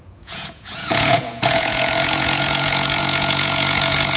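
Makita DTD156 18V impact driver driving a long screw into a wooden beam. After a couple of short trigger blips, it starts running hard about a second in. From just after that it keeps a loud, steady hammering as the screw goes in.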